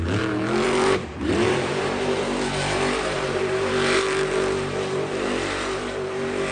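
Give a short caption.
Monster truck's supercharged V8 engine revving hard through a freestyle run: pitch swinging up and down.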